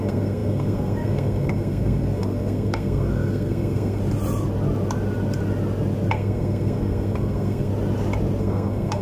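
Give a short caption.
Steady low electrical hum with faint ticks scattered at irregular intervals.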